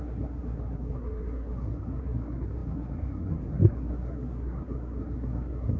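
Steady low drone of a ship's engine and machinery, heard inside a cabin, with a single short thump about three and a half seconds in.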